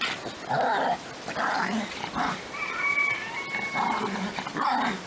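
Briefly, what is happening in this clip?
Two dogs growling and yipping in short bursts during rough play.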